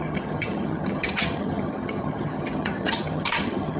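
A handful of short, sharp clicks with light handling noise as a small diecast model car is worked free of the thin wire tie holding it to its cardboard box base, two clicks close together about a second in and three more near the end.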